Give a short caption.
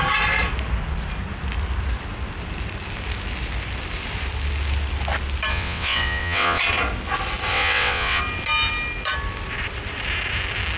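Egg-battered toast sandwiches with cabbage sizzling on a hot steel flat-top griddle.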